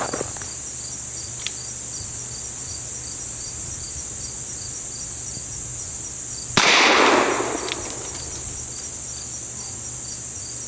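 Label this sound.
revolver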